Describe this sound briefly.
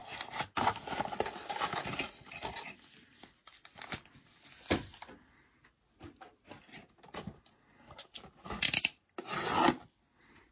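A cardboard trading-card blaster box being unwrapped and opened by hand: plastic wrap tearing and crinkling, cardboard rubbing and scraping, and foil card packs rustling as they are slid out.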